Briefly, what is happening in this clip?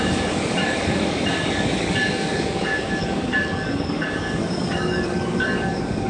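Passenger trains running past close by.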